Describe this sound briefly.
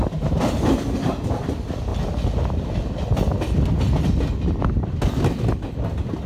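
Passenger train coach running at speed, heard from on board, with wheels clattering over the rail joints.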